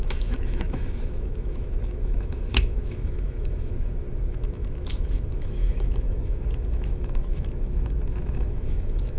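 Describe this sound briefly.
Light, scattered clicks and scratches of a thin flathead screwdriver and fingertips working the adhesive plastic screw-cover strip on an HP Stream laptop's plastic screen bezel.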